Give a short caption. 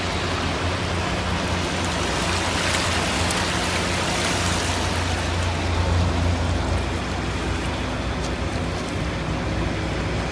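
Motor yacht's engines running as it cruises past, a low steady drone, with an even wash of water noise underneath.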